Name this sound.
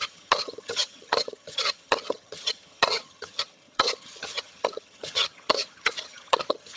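ladle stirring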